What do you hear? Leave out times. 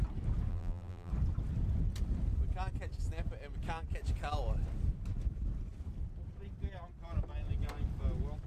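Wind buffeting the microphone: a heavy, steady low rumble over the wash of choppy sea.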